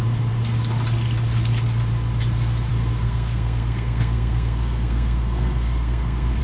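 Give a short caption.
Kintetsu 80000 series Hinotori electric train heard from inside the car, a steady low running rumble that grows slowly louder as the train gathers speed, with a few faint clicks.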